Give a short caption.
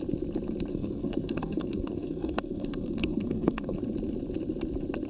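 Underwater sound on a shallow reef, as picked up by a submerged camera.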